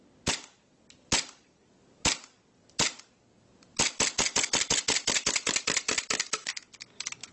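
WE full-metal 1911 MEU gas blowback airsoft pistol, run on propane, firing: four single shots a little under a second apart, then a fast string of about six shots a second that grows weaker near the end and stops. The owner puts the weak shooting down to propane losing pressure in the cold and a magazine not fully filled.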